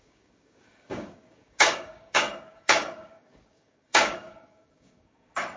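Hammer striking the metal pipe frame of a vinyl greenhouse during demolition: six sharp blows at uneven intervals, each followed by a short metallic ring.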